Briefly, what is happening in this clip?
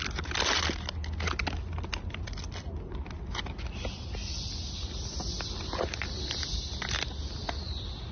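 Plastic snack wrapper crinkling and tearing in crackly bursts as it is pulled open.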